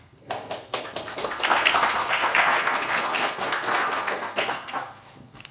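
Audience applauding. The clapping starts about half a second in, swells to its loudest in the middle and dies away near the end.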